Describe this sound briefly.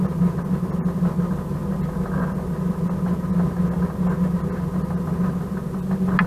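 Diesel engine of a ČD Cargo class 742 locomotive, a ČKD six-cylinder, running with a steady low drone, heard from the outside walkway beside the engine hood.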